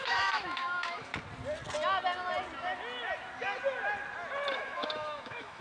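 Several voices shouting and calling out across an open field, overlapping short calls from players and spectators during a soccer match, loudest in the first second.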